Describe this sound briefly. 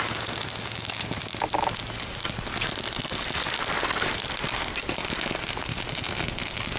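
Small newly lit campfire of twigs and dry grass crackling with frequent quick pops, while sticks are laid on by hand with light rustles and clicks.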